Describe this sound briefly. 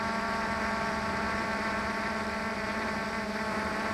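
Multirotor drone's motors and propellers running steadily, a hum with a steady whine above it, heard close up from the drone's own onboard camera.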